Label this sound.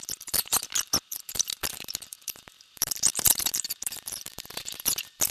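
handling noise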